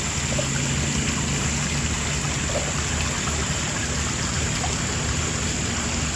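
Small woodland creek flowing over a shallow riffle: a faint, steady murmur of running water.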